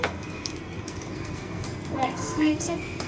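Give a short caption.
Hand wire whisk beating pancake batter in a bowl, a steady run of quick clicks and scraping as the wires hit the bowl's sides.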